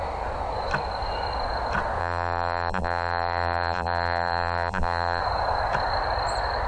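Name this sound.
clock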